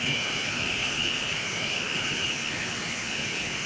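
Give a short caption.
Electric shaver buzzing steadily as it is run over a freshly shaved scalp.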